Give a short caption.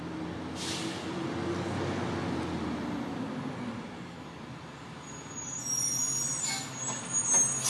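Front-loader garbage truck with a Curotto-Can cart arm.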